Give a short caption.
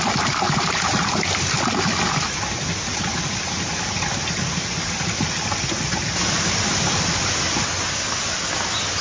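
A small stream trickling and splashing over rocks.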